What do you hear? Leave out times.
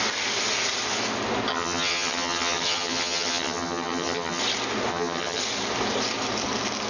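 White wine sizzling and bubbling steadily in a hot stainless braising pan of sautéed onions, carrots and celery, with a wooden spoon scraping the browned bits off the bottom: the pan being deglazed.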